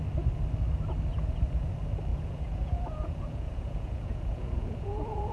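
Hens clucking softly while they forage: a few short clucks, then a longer wavering call about four and a half seconds in.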